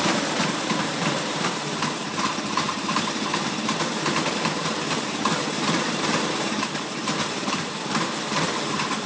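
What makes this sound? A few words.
small engine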